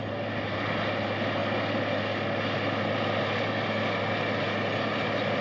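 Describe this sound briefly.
Caterpillar Challenger 95E track tractor's diesel engine working under load while pulling a vertical tillage tool through the field.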